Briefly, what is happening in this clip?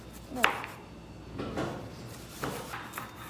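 Kitchen knife cutting vegetables on a wooden cutting board. First come soft crunching cuts through lettuce.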